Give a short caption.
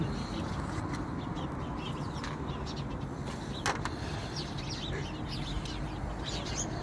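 Small birds chirping over and over, in short high notes, above a steady low background rumble.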